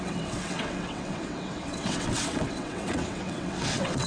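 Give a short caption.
Cardboard rustling and knocking as a cat pushes its head and body between box flaps, with scattered sharp knocks.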